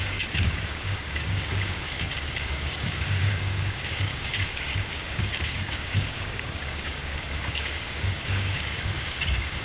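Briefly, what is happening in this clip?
C&C Mirage 24 sailboat moving under sail: wind buffets the camera microphone in an uneven low rumble, and water swishes along the hull with scattered small splashes and clicks.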